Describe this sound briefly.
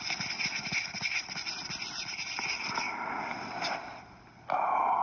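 Close-miked ASMR hand sounds.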